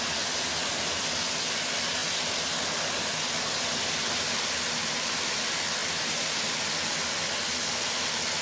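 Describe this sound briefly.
Grumman S-2T Tracker air tanker's turboprop engines running on the ground with propellers turning, while the tanker is hot-loaded with retardant. It is a loud, steady rush of propeller and turbine noise.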